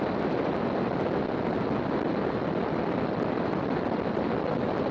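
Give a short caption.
Aircraft in flight: a steady, loud rush of engine and wind noise on the microphone, unchanging throughout.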